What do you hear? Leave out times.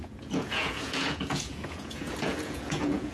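Handling noise from a phone being moved about in the hand.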